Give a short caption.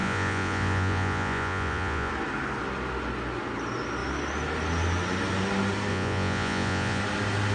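Plastic double dryer machine running: its electric motor and spinning rotor give a steady mechanical hum.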